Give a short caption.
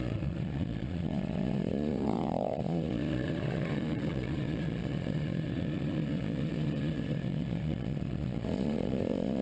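Yamaha four-stroke dirt bike engine running on a trail ride, the revs rising and falling several times as the throttle opens and closes, with the bike's chassis rattling over the rough ground.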